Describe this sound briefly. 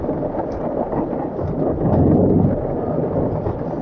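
Heavy rain drumming and ticking on the windscreen and body of a Land Rover Defender 110, heard from inside the cabin, with the truck's engine running low underneath as it crawls over rock.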